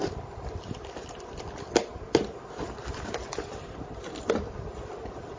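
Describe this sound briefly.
A cardboard shipping box being handled and slit open with a retractable utility knife.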